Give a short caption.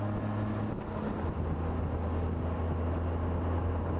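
Honda Gold Wing's flat-six engine running steadily while the motorcycle rides along, its note shifting slightly a few times, with wind and road noise rushing past.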